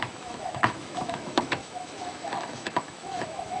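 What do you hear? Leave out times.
Victorinox Swiss Army knife's lever can opener punching and prying its way around the rim of a tin can.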